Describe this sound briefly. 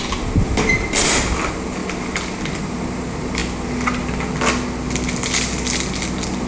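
Handling of door lock hardware.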